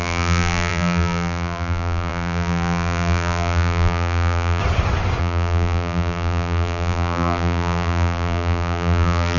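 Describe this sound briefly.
Motor traffic heard from a motorcycle in slow, stop-and-go city traffic: a low, steady rumble of car, van and motorcycle engines close around.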